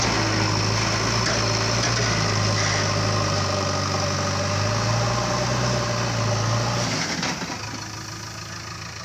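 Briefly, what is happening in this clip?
JCB 3DX backhoe loader's diesel engine running, its revs rising and falling several times as the front loader bucket works gravel.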